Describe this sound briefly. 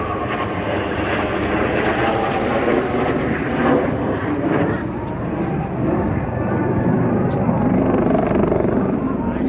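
Jet aircraft flying overhead: a steady engine noise throughout.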